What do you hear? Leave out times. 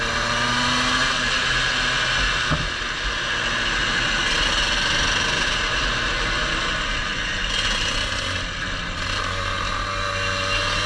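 Onboard sound of a racing kart's engine running at speed with rushing noise over the microphone.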